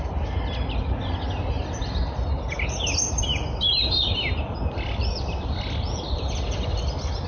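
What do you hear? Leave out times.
Dawn chorus: many songbirds singing over one another in a continuous mix of trills and whistles.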